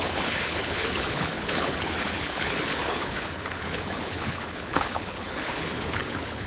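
Steady hiss of sea surf and wind, with a few faint clicks.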